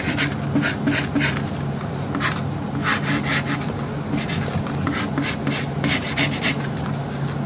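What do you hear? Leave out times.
Black pen drawing on a shikishi art board: quick scratchy hatching strokes in short clusters.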